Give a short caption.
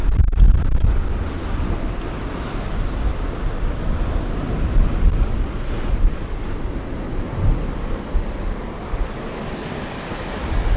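Sea waves breaking and washing onto the beach in a steady surf, with wind buffeting the microphone in gusts.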